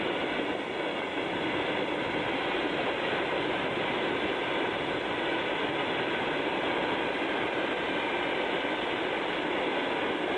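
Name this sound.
freight train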